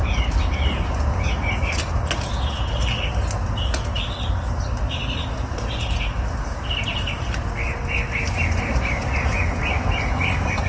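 Small birds chirping in short, high calls, with a quick run of chirps in the second half, over a steady low rumble.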